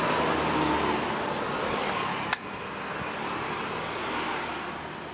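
Road traffic noise, a vehicle going by, swelling and then easing off, with one sharp click about two seconds in.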